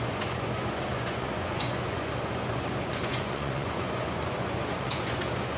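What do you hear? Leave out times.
Vintage tractor engines running in a steady low drone, with sharp clicks scattered irregularly through it.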